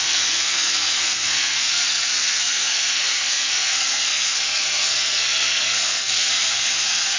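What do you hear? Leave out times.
Hypertherm-powered CNC plasma torch cutting steel sheet: the plasma arc and its air jet give a steady, unbroken hiss.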